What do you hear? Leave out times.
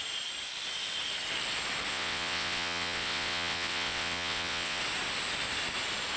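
Electric angle grinder cutting into a concrete wall at the corner of a column to make a groove for wall flashing.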